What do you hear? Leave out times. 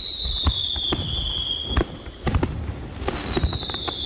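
Aerial fireworks shells bursting in quick succession: a dense run of sharp bangs and crackles.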